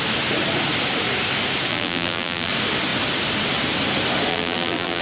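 Sprinkler system spraying a fine water mist, a steady, even hiss.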